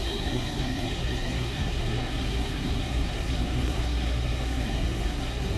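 Small refrigeration condensing unit (hermetic compressor and condenser fan) running with a steady hum, freshly started on its new R290 charge.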